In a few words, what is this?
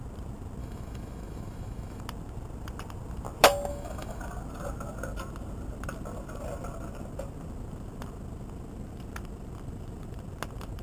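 pellet hitting can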